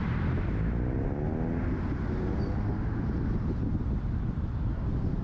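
Car on the move: a steady rumble of road and engine noise, with an engine note rising in pitch about a half to two seconds in.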